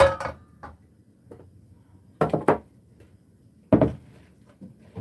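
Sharp knocks and clatters of cookware: two near the start, the first with a short ringing tone, two more about two and a half seconds in, and a loud one around four seconds in.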